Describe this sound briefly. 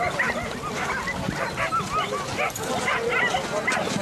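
Many hunting dogs barking at once, short barks overlapping in a continuous chorus.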